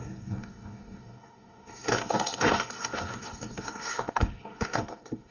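Handling noise of a camera being picked up and pulled closer: quiet for about two seconds, then a run of clicks and knocks, a sharp one about a second later and a dull thump near the end.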